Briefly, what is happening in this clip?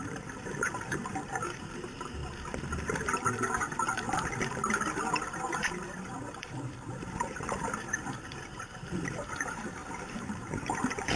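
Underwater sound picked up by a diver's housed camera: a low, uneven water hiss and bubbling, broken by several sharp cracks.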